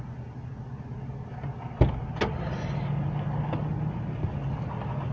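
Car engine idling with a steady low hum, heard from inside the cabin. About two seconds in comes a sharp clunk, then a few lighter knocks, as a passenger climbs into the seat.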